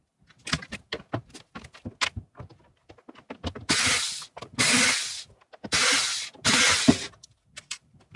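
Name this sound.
power drill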